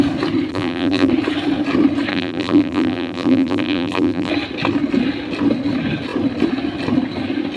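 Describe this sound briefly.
Milk squirting into a steel bucket as a cow is milked by hand, a quick, steady, fluttering stream of squirts from alternating hands.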